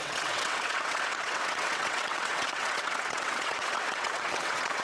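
Church congregation applauding: many hands clapping at once, breaking out suddenly and keeping up at a steady level.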